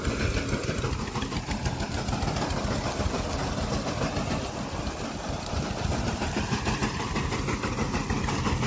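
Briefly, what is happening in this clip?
Eicher 241 tractor's single-cylinder diesel engine running steadily under load, driving a front-mounted reaper that is cutting standing wheat.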